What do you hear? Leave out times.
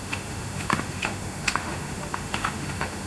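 Eating sounds.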